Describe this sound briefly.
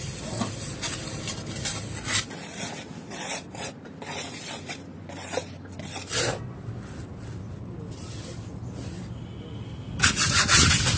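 A hand trowel scraping and rubbing wet cement mortar into a slab mould, in irregular strokes.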